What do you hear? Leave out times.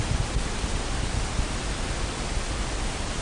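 Steady hiss of room tone with a faint, uneven low rumble, and no distinct events.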